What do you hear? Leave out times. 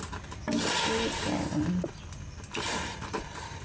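Pieces of roasted chicken dropped into water in a stainless steel pot.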